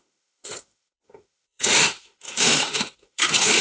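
Short, irregular bursts of handling noise, clicks and rattles of plastic and metal parts, from hands working the wire-feed compartment of a compact flux-core MIG welder. Three main bursts come in the second half.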